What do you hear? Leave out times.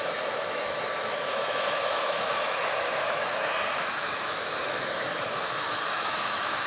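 Small gas turbine of a large scale RC AgustaWestland AW139 helicopter model running spooled up, a steady whine over a rushing hiss, as the model lifts off and hovers.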